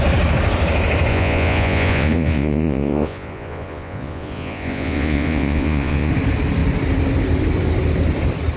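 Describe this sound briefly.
Caterpillar crawler excavator's diesel engine running steadily, with no breaker strikes.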